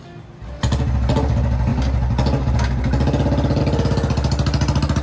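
Royal Enfield single-cylinder motorcycle engine coming in suddenly about a second in, then running loudly and steadily as the bike moves off.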